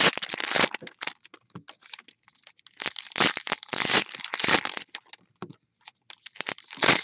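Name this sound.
card pack wrapper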